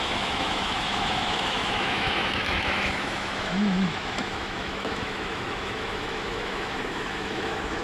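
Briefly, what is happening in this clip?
Whole turkey deep-frying in a pot of hot oil: a steady sizzling hiss of bubbling oil.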